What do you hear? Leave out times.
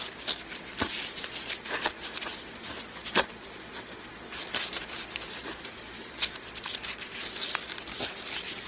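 Newspaper flower petals being scrunched and crimped by hand: an irregular run of small paper crackles and rustles.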